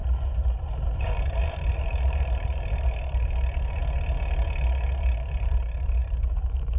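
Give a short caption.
Wind buffeting the microphone of a camera mounted on a moving bicycle, a steady heavy rumble, with road and tyre noise.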